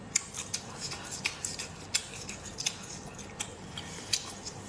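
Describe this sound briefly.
Close-miked eating sounds.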